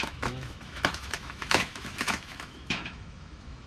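Packing material rustling and crinkling in a cardboard shipping box as hands work inside it, in irregular short bursts.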